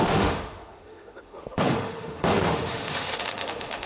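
A multi-shot aerial firework cake firing: two loud bangs in quick succession at the start, another bang just under two seconds in, and a third about half a second later that trails into a rapid run of small crackles as the burst's stars fall.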